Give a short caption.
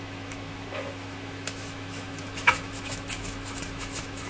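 Small precision screwdriver turning a screw into a 3D-printed plastic part, with hands handling the part: quick faint clicks and scratches.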